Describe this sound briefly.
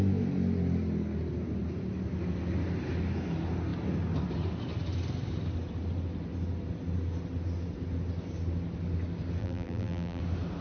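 Street traffic, with a motor vehicle engine running close by.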